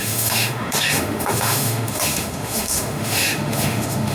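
A spoon stirring dry seeds and dal as they roast in a kadai. Several sharp clinks against the pan come in the first two seconds or so, then a softer, steady scraping and rustle.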